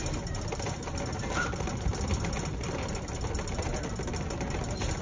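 Plastic shopping cart being pushed across a hard store floor, its wheels and frame rattling steadily.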